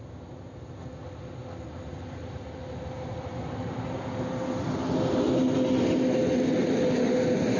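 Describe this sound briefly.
A PKP Intercity passenger train of locomotive-hauled coaches approaches on the bridge and passes close by, its wheels rolling on the rails.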